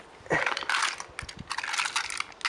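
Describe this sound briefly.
Handling noises of a small plastic toy train being held and fiddled with.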